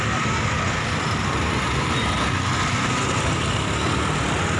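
Road traffic: a car's engine running as it drives slowly past close by, over a steady low rumble of vehicles.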